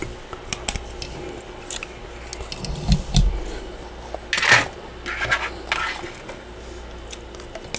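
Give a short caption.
Chunks of freezer frost crunching and clinking close to the microphone.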